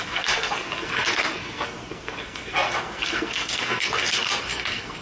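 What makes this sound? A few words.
plastic wrapper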